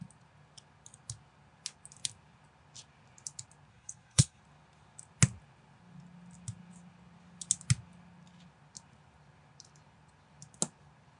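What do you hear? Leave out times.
Plastic building bricks clicking and snapping together as they are pressed onto a small build by hand: a string of short, irregular clicks, with a handful of louder snaps spread through.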